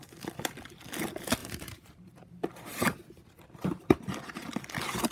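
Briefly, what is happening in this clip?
Tearing and crinkling as a glued-shut cardboard trading-card box is prised open and the foil booster packs inside are handled. Irregular rustles and rips come in short bursts.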